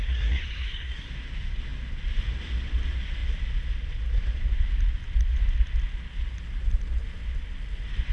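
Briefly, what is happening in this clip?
Wind buffeting the action camera's microphone, with the hiss of edges sliding over groomed snow during a downhill run.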